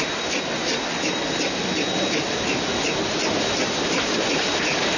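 Queensland Rail BB18¼ class steam locomotive 1079 working upgrade, its exhaust beating evenly at nearly three chuffs a second, heard from the carriages behind it over the steady rumble of the train's wheels.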